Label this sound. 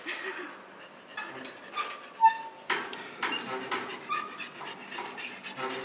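swing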